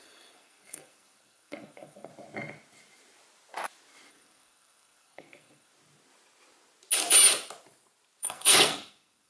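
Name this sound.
impact driver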